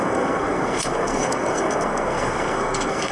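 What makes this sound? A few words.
lighter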